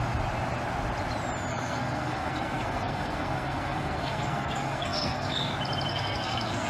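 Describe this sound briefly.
Steady rushing of floodwater flowing across and alongside a road.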